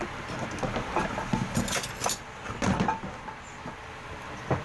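Clatter of eating utensils and tableware being handled: a quick run of small clicks and knocks through the first three seconds, loudest near three seconds in, then one more knock near the end.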